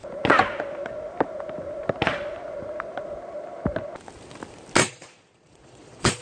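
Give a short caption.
PCP air rifle firing at targets.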